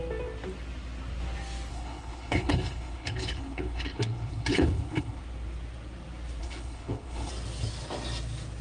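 A spatula knocking and scraping in a frying pan of simmering broth, then a glass lid set down on the pan with a clink, the loudest knock about four and a half seconds in.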